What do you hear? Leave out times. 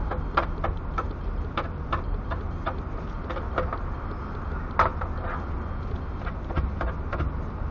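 A utensil clicking and scraping against a frying pan at irregular intervals as food is stirred.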